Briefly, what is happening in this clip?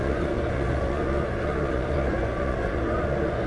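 Robotic lawn mower's electric motors running steadily: a constant hum made of several steady tones, with a faintly wavering higher whine above it.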